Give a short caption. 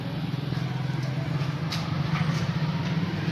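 Petrol pump dispenser running with a steady hum while fuel flows through the nozzle into a motorcycle's tank.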